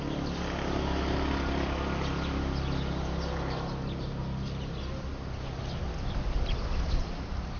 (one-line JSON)
{"title": "山水里, Magong City - Waterfront Park", "date": "2014-10-23 16:18:00", "description": "Birds singing, Traffic Sound\nZoom H6 Rode NT4", "latitude": "23.51", "longitude": "119.59", "altitude": "7", "timezone": "Asia/Taipei"}